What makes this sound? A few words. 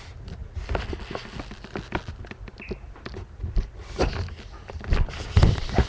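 knocking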